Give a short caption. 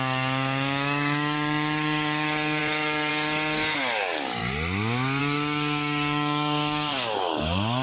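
Stihl chainsaw ripping lengthwise through a wooden plank.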